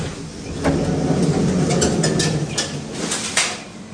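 Elevator car door sliding open: a rumble of about two and a half seconds with small clicks, followed by a sharp click near the end.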